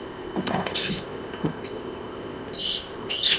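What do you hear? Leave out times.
A pet rat squealing loudly in short, high-pitched bursts as a ball python strikes and constricts it: distress cries of prey caught in the snake's coils.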